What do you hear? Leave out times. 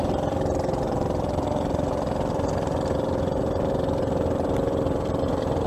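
An engine running steadily with a constant low hum.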